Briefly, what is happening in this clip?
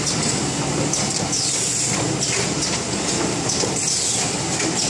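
Automatic hardcover board case making machine running: a steady, loud mechanical clatter with repeated high hissing sweeps.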